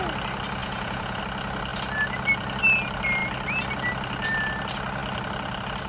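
Tractor engine running steadily, with a brief falling tone right at the start and a few short high chirps in the middle.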